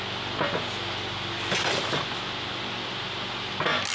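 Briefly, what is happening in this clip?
Ratchet and socket on a Dana 60 axle's pinion nut, worked stroke by stroke.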